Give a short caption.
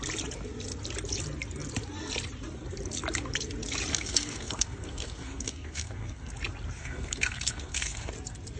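Water dripping and trickling off wet fish lifted by hand from a basin of water, with scattered small drips and splashes.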